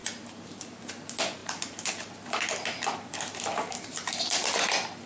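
Fingers picking and peeling at the plastic wrapper band on a pink plastic toy capsule: a run of small crinkles and plastic clicks, busiest in the second half.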